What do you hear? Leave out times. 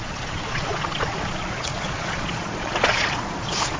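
Light splashing water and scattered faint clicks and knocks as a small channel catfish is reeled in to a rocky riverbank.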